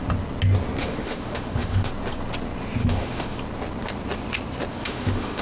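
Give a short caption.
A person eating close to the microphone: chewing and mouth sounds with many small sharp clicks throughout.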